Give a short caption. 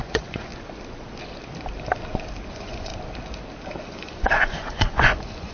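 Underwater recording of a speargun-mounted camera.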